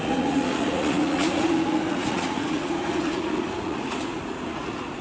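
London Underground 1996 Stock Jubilee line train running along the platform, its traction motors giving a steady whine of several tones, with a few sharp clicks of the wheels over rail joints. The sound eases off toward the end.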